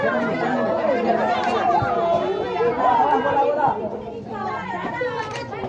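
Spectators talking and calling out over one another at a football match: overlapping chatter of several voices close to the microphone.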